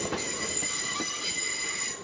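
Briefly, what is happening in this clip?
Merseyrail electric multiple-unit train running at the platform, its wheels rumbling steadily and clicking over the rail joints.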